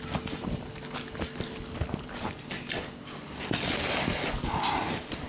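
People eating rice and chicken with their hands: scattered smacks and clicks of chewing and fingers in the food, with a brief burst of hiss about three and a half seconds in.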